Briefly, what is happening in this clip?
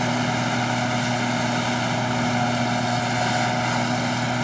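Case IH 2388 Axial-Flow combine harvester threshing wheat: a steady diesel engine drone under several steady whines from the threshing machinery.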